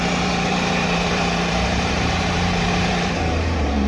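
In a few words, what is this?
tractor engine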